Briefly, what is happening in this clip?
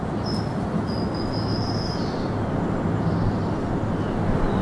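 Ocean surf washing against a rocky shore.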